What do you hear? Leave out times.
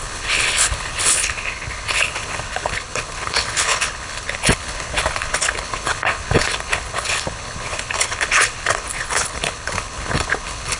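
Small sheets of plastic-like mineral paper flexed and rubbed between fingers: faint crinkling with scattered crisp crackles and rustles, a few louder snaps along the way.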